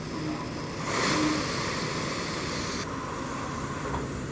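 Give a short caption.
Large excavator's diesel engine running steadily as its bucket dumps shelled corn into a grain trailer.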